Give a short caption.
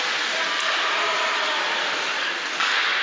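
Ice hockey rink ambience: a steady hiss of skate blades on the ice with faint clicks of sticks and puck, echoing in the arena.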